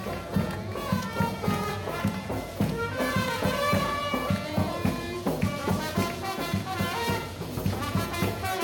Rue Wenceslas Riviere, Réunion - ORCHESTRE WAKI BAND CILAOS
ORCHESTRE WAKI BAND CILAOS lors du buffet de la remise de l'écharpe du Maire